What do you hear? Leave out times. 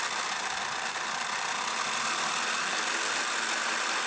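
Small DC motors of a homemade cardboard biplane's mock five-cylinder radial engine whirring as they spin.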